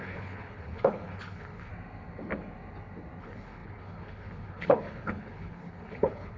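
Irregular metal clanks, about five sharp knocks, as a steel gear is handled and fitted into an excavator's swing-drive gearbox, over a steady low hum.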